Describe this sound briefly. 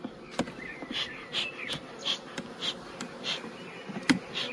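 Honeybees humming steadily around an open hive.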